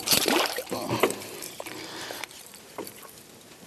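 Irregular splashes and knocks as a hooked borboleta peacock bass thrashes at the boat's side and is landed, loudest in the first second or so.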